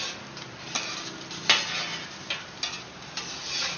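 Roti John sizzling on a hot griddle, with a metal spatula scraping and knocking against the plate several times.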